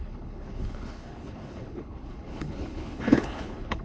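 Low steady rumble inside a car cabin, with one brief knock about three seconds in.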